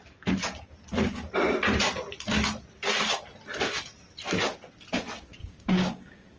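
A run of short knocks and scuffs, about two a second, irregularly spaced with no steady beat.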